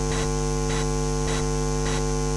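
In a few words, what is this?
mains hum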